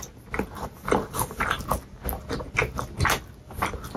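Close-miked chewing of a mouthful of crusty baked pastry, with irregular crisp crackles and crunches; the loudest crunch comes a little past three seconds in.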